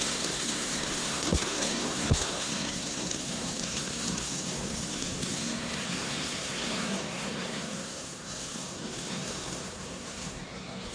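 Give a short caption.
Steady outdoor background noise over a quiet residential street.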